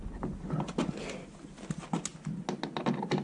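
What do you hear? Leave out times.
Small screws and plastic body panels being handled by hand: scattered light clicks and taps with rustling.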